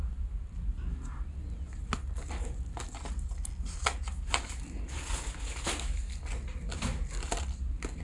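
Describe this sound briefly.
Handling noise from a soft PVC-jacketed Ethernet patch cable being bent and coiled in the hands: scattered small clicks, rubbing and soft swishes over a steady low hum.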